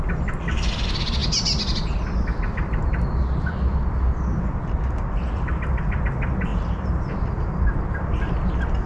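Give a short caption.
Small birds chirping in a few short flurries of high calls over a steady low rumble.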